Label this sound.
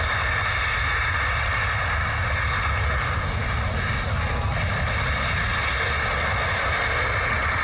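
jet engine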